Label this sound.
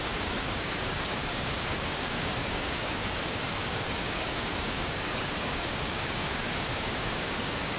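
static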